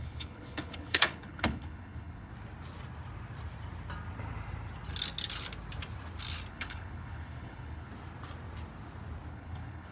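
Hand tools and drive belt at work on the engine's belt tensioner: a few sharp metallic clicks about a second in, then short scraping and rubbing sounds midway as the belt is worked off the pulleys.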